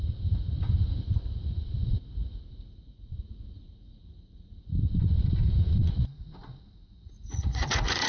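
Rubber hydraulic hoses being handled and rubbing against the loader frame. Near the end a cordless drill runs for about two seconds, fastening the hose-clamp bracket to the loader upright.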